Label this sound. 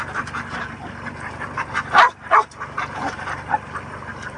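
dog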